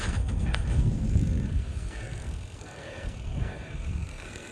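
Wind buffeting the camera microphone: a low, gusting rumble, loudest in the first two seconds and easing off, with a few sharp clicks near the start.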